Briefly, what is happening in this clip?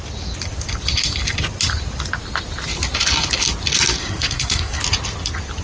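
Cat eating dry kibble: faint crunching in irregular clusters of short clicks.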